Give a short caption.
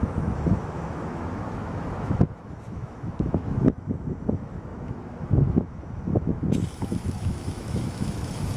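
Rumbling wind and handling noise on a handheld compact camera's built-in microphone, with irregular low bumps throughout.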